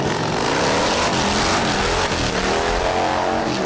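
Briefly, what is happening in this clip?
Harley-Davidson Breakout's Milwaukee-Eight 114 V-twin through an aftermarket Blow Performance exhaust, first idling with an even pulsing beat.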